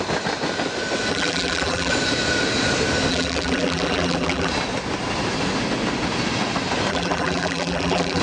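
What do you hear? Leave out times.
Freight cars of a long freight train rolling past close by: a continuous rumble and clatter of steel wheels on the rails.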